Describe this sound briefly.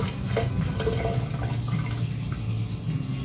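Kitchen knife cutting on a wooden cutting board.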